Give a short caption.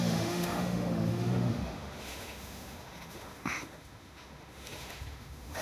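Jet ski engines running.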